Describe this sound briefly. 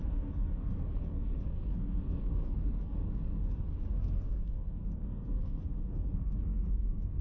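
Steady low rumble of a car's tyres and engine at road speed, heard from inside the cabin.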